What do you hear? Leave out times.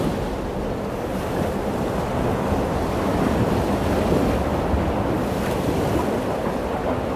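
Ocean surf breaking and washing in, with wind rumbling on the microphone. The noise is steady.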